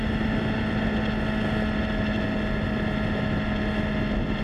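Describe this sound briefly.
Gen 1 Suzuki Hayabusa's 1300 cc inline-four running steadily at highway cruising speed, with wind rushing over the microphone.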